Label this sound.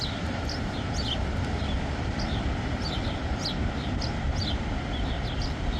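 bird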